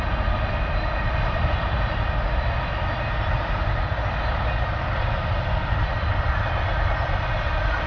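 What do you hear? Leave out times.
Container freight train running past in the distance: a steady, unbroken rumble and drone of the wagons on the track.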